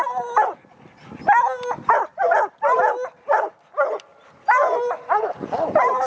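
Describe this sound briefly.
Several hunting hounds baying treed, a dense run of short overlapping barks and bawls with a couple of brief lulls: the pack has a bear up the tree.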